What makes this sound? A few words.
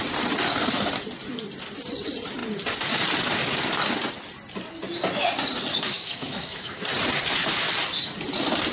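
pigeon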